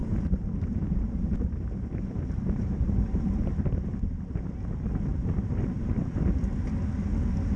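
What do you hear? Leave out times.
Steady wind noise buffeting the microphone of a bicycle-mounted camera, with the rider at about 29 mph in a racing pack.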